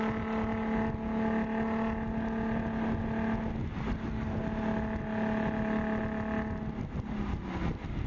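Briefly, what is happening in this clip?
Supercharged 3.0-litre V6 of a manual Audi S4 with an aftermarket supercharger and AWE Touring exhaust, heard inside the cabin at track speed.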